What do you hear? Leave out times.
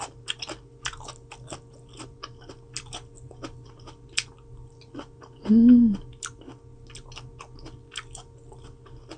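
Close-miked chewing of crisp raw vegetables and fruit: a steady run of sharp, wet crunches throughout.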